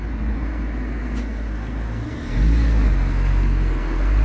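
Low, steady road and engine rumble heard from inside a moving vehicle, swelling louder about two and a half seconds in.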